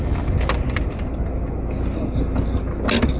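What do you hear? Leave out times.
Road and wind rumble of a moving vehicle, fading as it slows.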